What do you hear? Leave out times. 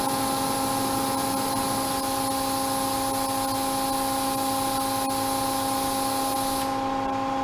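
Clarke & Lewis CL-200 CNC tube bender's hydraulic power unit running, a steady hum with a whine made of several even tones.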